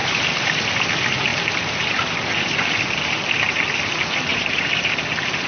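Hot oil in a large wok sizzling and bubbling steadily as a batch of insects deep-fries.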